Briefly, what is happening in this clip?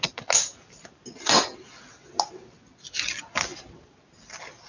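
Trading cards being handled and sorted: a string of short, dry clicks and rustles of card stock sliding and snapping against each other, with a few sharper snaps.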